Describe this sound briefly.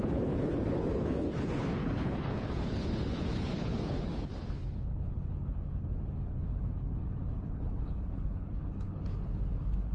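Wind rushing over a camera on the outside of a moving vehicle at highway speed, a loud steady roar of wind and road noise.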